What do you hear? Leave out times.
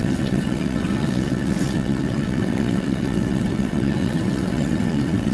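Small fishing boat's engine idling steadily, an even low hum.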